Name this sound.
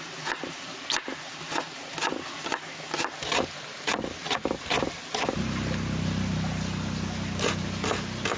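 knife chopping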